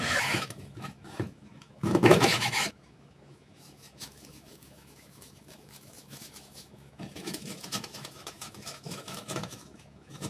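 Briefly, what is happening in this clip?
Kitchen knife scraping and cutting along a whole raw mackerel on a wooden cutting board.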